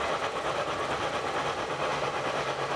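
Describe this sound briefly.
Saxon IK No. 54, a narrow-gauge steam locomotive, working under steam as it approaches.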